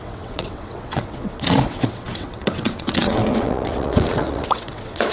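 Product packaging being opened by hand: a few knocks and taps on the box, then a stretch of rustling and sliding as the contents are handled.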